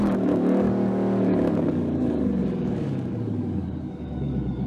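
Dodge Charger Daytona's Hemi V8 with a Solo Performance cat-back exhaust and an aftermarket cam, revved sharply once at the start. The revs then sink slowly back over about four seconds to a steady, deep idle.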